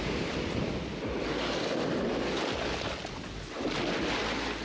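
Small surf waves breaking and washing up over the sand in the shallows, swelling twice about two seconds apart.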